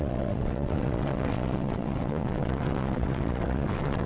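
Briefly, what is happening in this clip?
Heavy wind rush on the microphone from riding a Harley-Davidson motorcycle, with its V-twin engine running steadily underneath.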